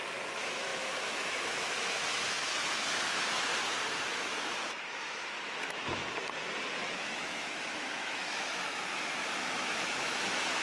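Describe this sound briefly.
Flash-flood water rushing across a road, with cars driving through it and their tyres throwing up spray.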